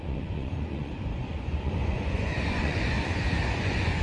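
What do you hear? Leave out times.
Passenger train passing along the main line.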